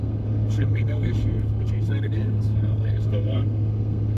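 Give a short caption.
Steady low drone of a semi truck's engine and road noise heard inside the cab while driving, with indistinct voices coming and going over it.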